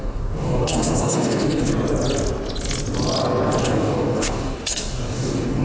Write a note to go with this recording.
The Romeiros (Pilgrims) is a traditional spiritual ritual during lent in the island of São Miguel, Azores. This group arrived at the church Matriz around 1 pm when I was drinking my coffee in a café nearby. I've immediately grabbed my pocket size Tascam DR-05 and started recording them while they were singing at the church door. Then I followed them inside the where they prayed for a few minutes before departing for a long walk to some other part of the island.